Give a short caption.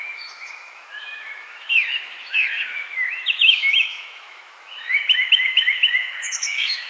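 Many birds chirping and trilling, a busy run of short repeated notes over a faint hiss.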